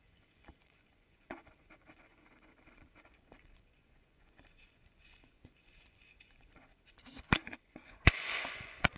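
Footsteps and rustling on a leaf-covered dirt trail as the shooter runs to the next position. About seven seconds in, several AR-15 rifle shots follow in quick succession, each echoing through the woods.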